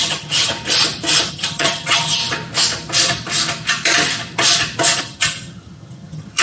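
A wrench tightening the locking nut on a beach cart's axle bolt, clicking in quick, even strokes about two or three times a second. The strokes stop about five and a half seconds in, once the nut is snug, and one sharp click follows near the end.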